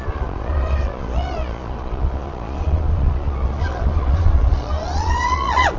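FPV quadcopter's brushless motors and two-blade propellers whining, the pitch rising and falling with short throttle changes. About five seconds in, the whine climbs steadily to its highest and loudest, then drops off sharply as the throttle is cut.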